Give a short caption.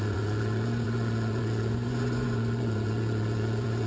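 Cat 627 scraper's diesel engine running steadily while hauling dirt, heard from the operator's cab.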